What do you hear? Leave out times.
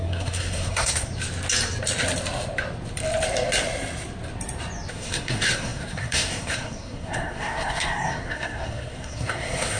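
Eating by hand from steel bowls: water-soaked rice (pakhala) being mixed and scooped, with scattered clicks and clinks of steel dishware and bangles.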